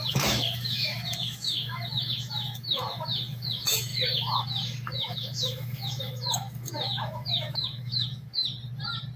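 Two sharp metallic clicks from pliers working a gas stove's metal switch bracket, about half a second in and again near the middle. Under them run rapid repeated high bird chirps, about three a second, and a steady low hum.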